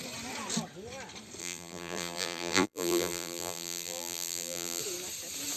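Indistinct voices of several people talking, over a steady hiss and scraping of hoes and shovels in soil and dry straw. The sound drops out for an instant about three seconds in.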